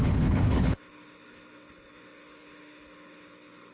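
A loud rushing noise cuts off abruptly about a second in, leaving a faint, steady electrical mains hum made of several steady tones.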